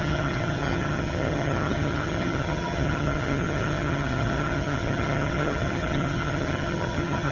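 Small speedboat's motor running steadily under way, with rushing water and wind noise against the hull and camera.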